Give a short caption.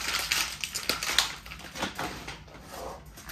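A foil snack packet crinkling as it is crushed underfoot, and paper pulp egg cartons being torn and crushed by hand.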